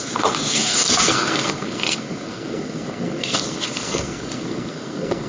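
Pages of a thick photo book being turned by hand: faint paper rustling and soft ticks, with a louder brushing swish of a page about half a second in.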